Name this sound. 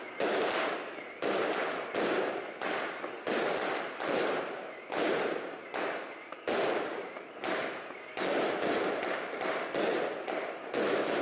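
fireworks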